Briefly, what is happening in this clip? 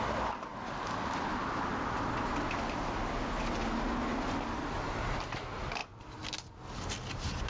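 Steady outdoor street noise with road traffic.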